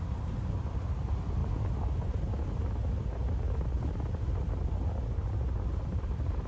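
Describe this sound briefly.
Car driving at motorway speed, heard from inside: a loud, steady low rumble of tyres and wind.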